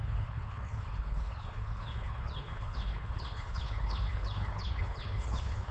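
A songbird singing a run of about ten quick whistled notes, each sliding down in pitch, from about one and a half seconds in until near the end, over a steady low outdoor rumble.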